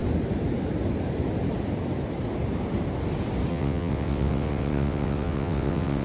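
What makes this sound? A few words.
surf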